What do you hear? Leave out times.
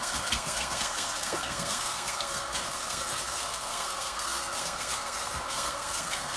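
Kitchen tap running full as metal tongs are rinsed under it, with a few light clicks of the tongs in the stream.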